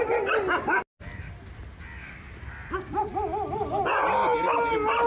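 Dogs whining and crying with high, wavering calls in two stretches, with a brief break between them. The second stretch ends in one long held cry.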